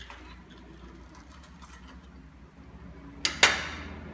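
A steel table knife set down on a ceramic plate: two quick sharp clinks with a short ring, about three and a half seconds in.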